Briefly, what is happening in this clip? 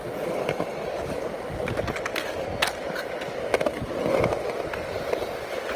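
Skateboard wheels rolling on smooth concrete, with sharp clacks of the board striking the ground.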